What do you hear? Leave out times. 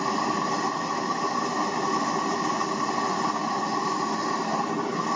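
Waste-oil burner with a Hago siphon nozzle running on oil only, its compressed-air-atomised flame making a loud, steady roar with a high tone running through it.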